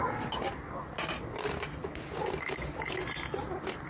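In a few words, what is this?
clinking objects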